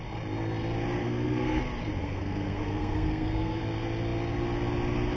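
Motorcycle engine pulling through the gears, heard from the rider's helmet camera over wind rush. The engine note climbs, drops at a gear change about one and a half seconds in, then climbs again and drops once more near the end.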